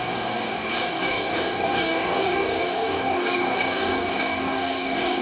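Steady mechanical hum of a powered Haas SL-40T CNC lathe standing idle with its spindle and chuck at rest, with a few faint ticks.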